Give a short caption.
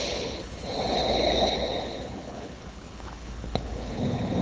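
A woman's slow, deep breathing heard close on a wireless clip-on microphone.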